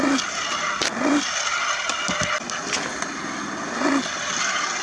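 Stunt scooter wheels rolling and grinding across concrete ramps, with a few sharp knocks of the deck and wheels on the concrete.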